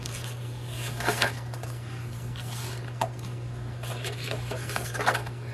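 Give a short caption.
Paper pages and card packaging being handled and turned, giving several short, scattered rustles over a steady low hum.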